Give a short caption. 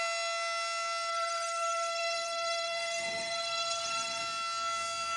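Federal Signal Model 5 three-phase outdoor warning siren sounding a steady alert tone: one loud, high, held note with many overtones.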